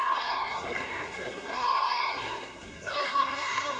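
Children's voices shouting in a large hall: three loud shouts, near the start, in the middle and near the end, over a background hubbub of other children.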